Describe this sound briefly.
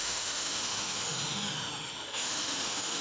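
Drill press with a 1/8-inch bit cutting into a brass padlock body, boring the hole that reaches the lock's pin-chamber cap so the cap can be pried out. It runs in two stretches.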